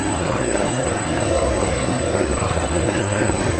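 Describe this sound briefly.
A HUSS Sky Tower's hoist drive running: the large electric motor and the wire-rope traction sheaves make a steady machine rumble with a constant whine.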